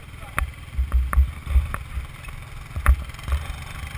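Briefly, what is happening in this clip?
Wind buffeting a helmet-mounted action camera's microphone in irregular gusts while being towed over snow, with scattered sharp clicks and knocks.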